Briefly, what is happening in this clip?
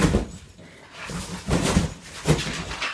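French bulldog tearing and worrying a large cardboard box with its teeth, in irregular bouts of ripping and crumpling cardboard, with short pauses. The dog snuffles and whines as it works.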